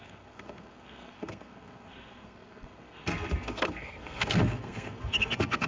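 Barn owl in a wooden nest box: faint hiss from the box microphone with a few small clicks, then, about three seconds in, loud scraping and scuffling close to the microphone. Near the end comes a fast series of clicking, chittering pulses.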